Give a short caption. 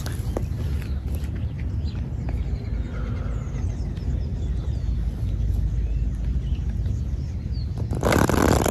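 Open-air park background.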